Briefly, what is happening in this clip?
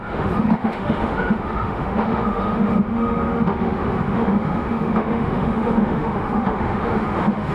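Interior running sound of a JR East E233-0 series electric train, heard from inside the motor car.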